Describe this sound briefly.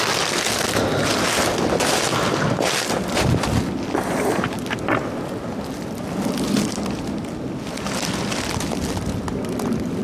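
Footsteps crunching through dry leaf litter.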